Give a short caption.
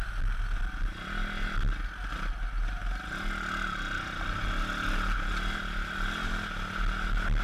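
Pit bike engine running under throttle while the bike is ridden over bumpy grass, with a heavy low rumble throughout.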